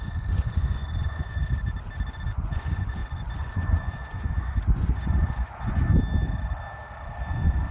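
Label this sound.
pinpointer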